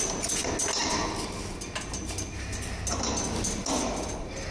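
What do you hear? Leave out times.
Irregular metal clicks and clinks as a hose coupling is handled and fitted onto the valve on the stainless-steel door of a vacuum tumbler.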